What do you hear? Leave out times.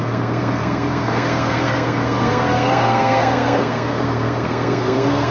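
Two-stroke snowmobile engines: one idling steadily close by, while other sleds rev up and down several times as they climb the slope.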